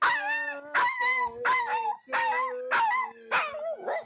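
Boston terrier howling in a run of about six short, wavering yowls, one roughly every half-second.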